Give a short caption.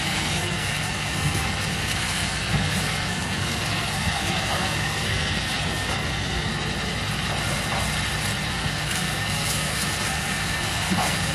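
Lamb chops sizzling in hot oil in a cast-iron skillet as they are laid in by hand: a steady hiss, with a few small knocks of meat and bone against the pan.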